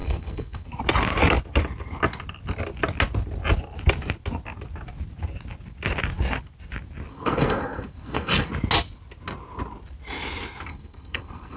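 Irregular clicks, knocks and rattles of an RV awning arm and its replacement gas spring being handled and fitted into place, with one sharp knock late on the loudest.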